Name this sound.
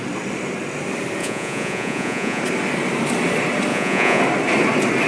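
forklift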